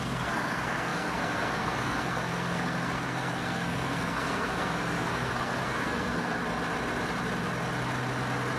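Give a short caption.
Liebherr T 236 mining dump truck's diesel engine running steadily as the truck moves off, its deep engine note shifting slightly in pitch.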